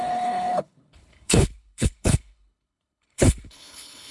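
A compressed-air blow gun blowing out the engine block's head-bolt holes: a loud hiss with a steady whistle that cuts off about a second in. A few short, sharp sounds follow. Near the end an aerosol can sprays steadily onto a bucket of head bolts.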